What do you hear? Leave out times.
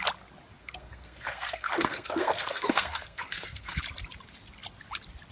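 A dog wading through a shallow creek, its legs splashing and sloshing in the water.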